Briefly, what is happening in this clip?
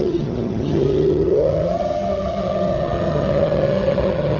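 FPV quadcopter's brushless motors and propellers whining, heard from the onboard camera.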